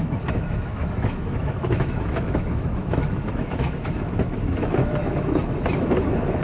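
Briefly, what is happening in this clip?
Blackpool "Boat" tram car 606 running along the track: a steady low rumble of wheels and running gear, with frequent clicks from the rail joints.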